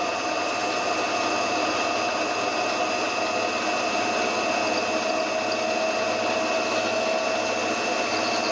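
Homemade tool post grinder's electric motor and grinding wheel spinning, with the mini lathe running: a steady machine hum carrying a high, even whine.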